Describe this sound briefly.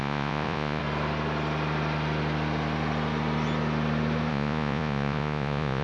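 Mercedes Unimog U1700L's six-cylinder diesel engine running at a steady speed.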